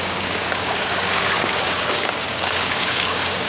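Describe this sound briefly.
Sea water lapping and trickling among the granite blocks of a breakwater, with scattered light clicks and scuffs of footsteps on the rock, over a faint steady low hum.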